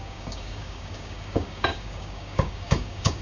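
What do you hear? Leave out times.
Chinese cleaver chopping a piece of marinated poultry on a thick round wooden chopping block.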